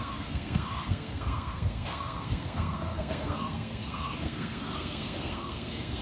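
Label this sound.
bird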